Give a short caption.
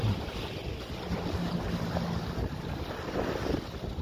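A boat engine running at steady cruising speed, its hum wavering a little in pitch as the boat rides the waves. Under it, wind buffets the microphone and water rushes and splashes against the hull.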